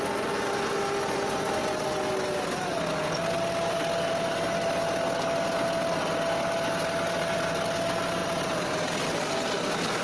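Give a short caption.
Ford 5610S tractor's diesel engine running under load while pulling a box blade through gravel, its speed shifting up and down a few times.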